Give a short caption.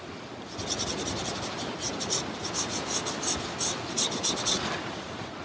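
Graphite pencil scratching on paper in many quick repeated strokes, shading in a drawn tree trunk. Faint.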